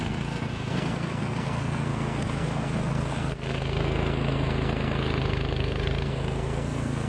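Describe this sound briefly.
Troy-Bilt Storm 2410 two-stage snowblower's 208cc Powermore single-cylinder engine running steadily under load, its auger and impeller chewing through snow and throwing it out of the chute.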